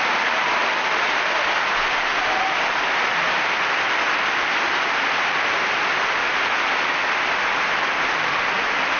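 Large theatre audience applauding: a steady, dense wash of clapping for the dancers' bows.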